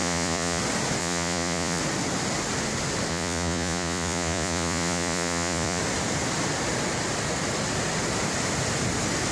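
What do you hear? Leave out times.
Waterfall and whitewater rapids.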